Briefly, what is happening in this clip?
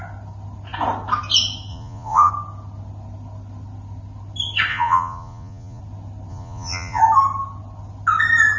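African grey parrot calling in short whistles and squawks, about seven bursts spread out with pauses between them, many sliding down in pitch.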